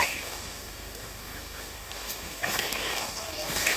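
Outdoor nursery ambience with faint, indistinct voices and a sharp click about a quarter second in. Near the end a bird starts a rapid series of short rising chirps, about seven a second.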